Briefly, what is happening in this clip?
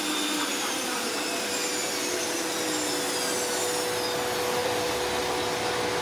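Electric countertop blender motor whirring steadily.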